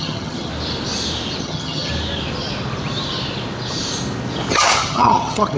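A bat hitting a pitched ball with one sharp crack about three-quarters of the way in; the hit is a pop-up.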